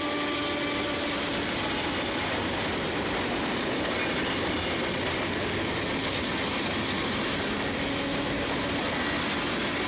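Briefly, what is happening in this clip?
Diesel freight locomotive air horn blowing for a grade crossing.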